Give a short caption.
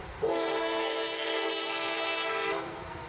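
Freight locomotive's multi-chime air horn sounding for a grade crossing.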